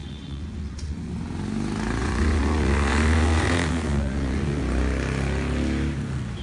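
Royal Enfield motorcycle with a Carberry V-twin engine passing by. Its exhaust note grows louder, peaks about two and a half seconds in, drops in pitch as it goes past and fades away.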